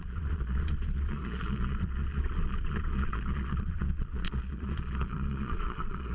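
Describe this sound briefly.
Water rushing against a wakeboard-mounted GoPro housing while the board is moving, a loud steady rush with a deep rumble.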